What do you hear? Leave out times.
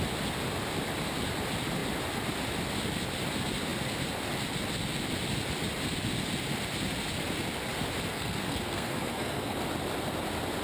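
Steady rush of wind buffeting the microphone of a camera mounted on the bonnet of a race car at track speed, with the car's running underneath.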